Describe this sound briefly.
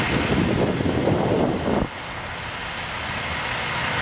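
A bucket truck's diesel engine running steadily while it powers the hydraulic aerial boom as the boom and bucket move.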